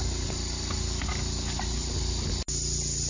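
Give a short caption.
A steady high-pitched drone of insects, with scattered sharp clicks and knocks.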